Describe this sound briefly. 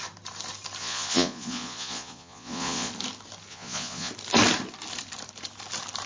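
Cardboard box and plastic packaging crinkling and rustling as a Plarail toy shinkansen set is unpacked, with scattered clicks and knocks of hard plastic train cars being set down and coupled.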